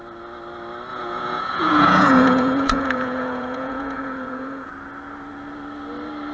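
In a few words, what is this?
rally car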